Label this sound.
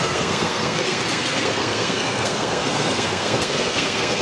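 freight train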